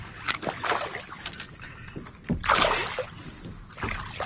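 A hooked largemouth bass splashing at the surface while it is fought and reeled toward a kayak, heard as a series of short splashes and knocks. The loudest comes a little past halfway.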